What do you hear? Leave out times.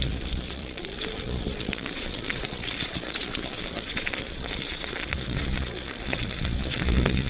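Bicycle tyres rolling over a gravel trail.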